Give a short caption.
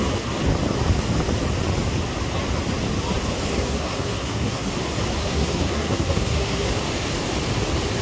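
Whitewater of the Rogue River's Rainie Falls rapid, running at about 4,100 cfs, rushing steadily and loudly.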